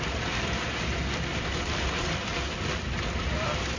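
Rain mixed with small ice pellets pelting the truck cab's roof and windscreen, heard from inside the cab as a dense, steady patter of many small hits. The truck's engine runs low underneath.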